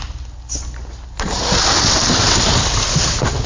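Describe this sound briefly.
Cardboard box and packing paper handled and rustled as the box is opened.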